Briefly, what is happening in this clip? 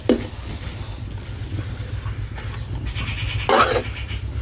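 Metal spatula scraping and knocking against a metal kadai as lumps of cold, stiff khoa are broken up and stirred over the fire.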